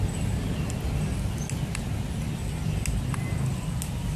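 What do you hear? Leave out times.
Irregular sharp clicks and taps from a hand-held portable LED camping lantern being handled, over a steady low rumble.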